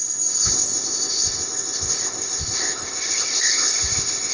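A cricket chirping steadily, a high trill pulsing several times a second, with a few faint low knocks.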